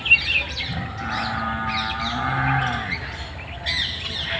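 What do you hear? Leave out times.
Several birds chirping and calling, short calls overlapping one another throughout.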